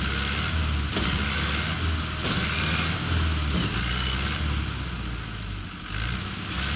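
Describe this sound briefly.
Diesel farm tractor engine labouring under load, revving up and down in repeated surges as it strains to pull a trolley heaped with earth, its rear wheels bogged in soft ground.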